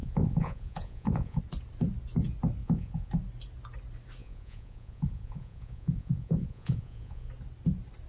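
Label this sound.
spatula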